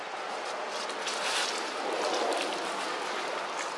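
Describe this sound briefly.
Dry leaves rustling and crackling on a forest floor.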